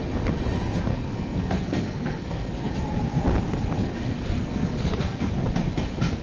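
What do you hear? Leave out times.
Passenger train running, heard from inside a coach: a loud, steady rumble of wheels on rail with irregular clicks and clattering from the wheels and carriage.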